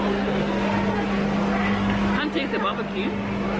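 Indistinct background chatter of several voices over a steady low hum. About two seconds in, the hum and chatter dip for about a second, leaving a few clearer voice sounds, then return.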